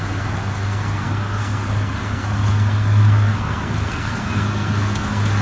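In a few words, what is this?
hum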